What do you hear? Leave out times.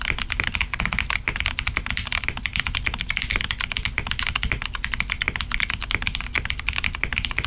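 Fast, continuous typing on an Akko 3068 custom mechanical keyboard: a dense, steady stream of keystrokes from lubed and filmed Cherry MX Brown tactile switches, spring-swapped to 62 g, under Drop MT3 keycaps in a foam-dampened case.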